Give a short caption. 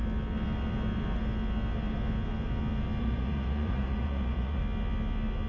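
Airliner's turbofan engines heard from the cabin over the wing while taxiing: a steady low rumble with a cluster of steady whining tones.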